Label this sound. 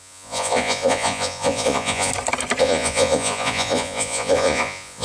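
camera shutter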